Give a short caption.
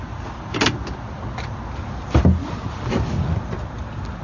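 Handling noises as someone climbs into the cab of a parked Kawasaki Teryx side-by-side.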